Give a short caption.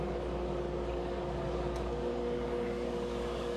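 Woodshop dust collector running steadily with a loud, even whoosh and hum.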